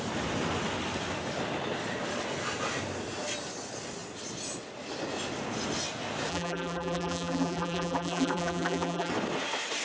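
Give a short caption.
Loaded double-stack intermodal container cars rolling past at speed: a loud, steady noise of steel wheels on the rails with clatter and brief, thin wheel squeals.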